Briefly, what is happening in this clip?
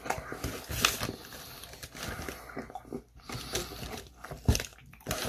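Person biting and chewing a Burger King burger, with irregular wet mouth clicks and smacks, and the paper wrapper crinkling as it is handled.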